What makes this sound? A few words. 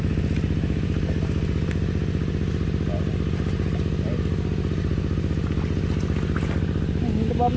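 engine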